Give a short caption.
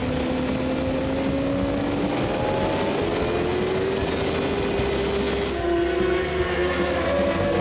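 Racing motorcycle engine heard from an onboard camera at full throttle.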